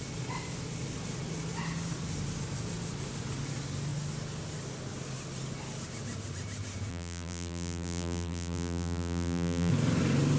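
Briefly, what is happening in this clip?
Cotton balls rubbing machine oil over bond paper on a table, a steady scrubbing.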